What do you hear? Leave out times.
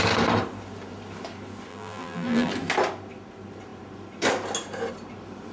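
Kitchen clatter of a drawer and utensils.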